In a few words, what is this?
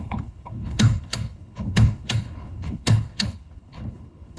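clicks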